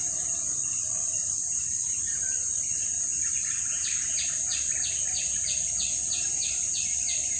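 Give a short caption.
A steady high-pitched drone of insects.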